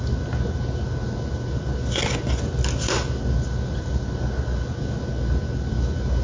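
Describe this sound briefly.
Tarot cards being handled and swapped: a few short slides and sharp card snaps spread through.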